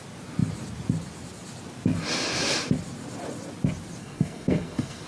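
Whiteboard marker writing on a whiteboard: a run of short, light taps as the tip meets the board, with one longer scratchy stroke about halfway through.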